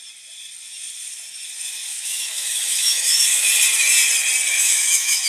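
Pulley trolley carrying a load of logs running down a long steel skyline cable: a high whirring hiss with a singing whine that grows steadily louder over about four seconds, then holds.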